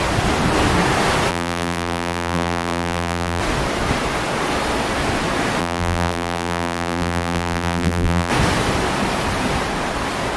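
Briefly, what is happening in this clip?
Sea waves washing onto the shore.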